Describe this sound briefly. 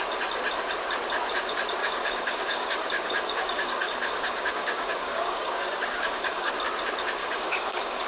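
Small dog panting fast and steadily over a constant hiss.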